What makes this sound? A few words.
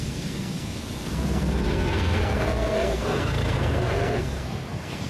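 monster roar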